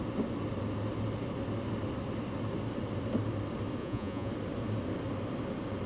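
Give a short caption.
Steady low rumbling noise with a humming undertone.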